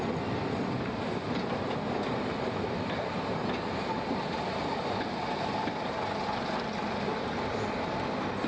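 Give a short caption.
Heritage diesel multiple unit running past at close range: the steady rumble of its underfloor diesel engine, with wheels clicking over the rail joints.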